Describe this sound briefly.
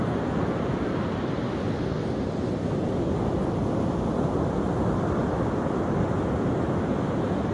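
Ocean surf washing steadily onto a sandy beach, mixed with wind noise on the microphone.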